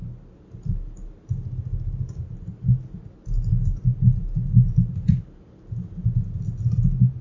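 Computer keyboard typing in quick runs broken by short pauses, the keystrokes coming through mostly as low thuds with faint clicks.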